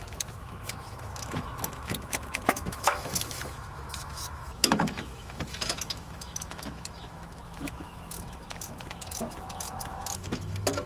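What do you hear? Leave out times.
Scattered clicks, knocks and rattles of old spark plug wire boots and lower heat shields being handled and pulled off a 6.0L Chevy V8.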